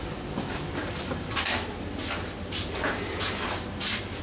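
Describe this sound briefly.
Small household handling sounds of someone moving about a kitchen: irregular soft clicks, knocks and rustles, like cupboards, drawers and objects being handled, over a low room hum.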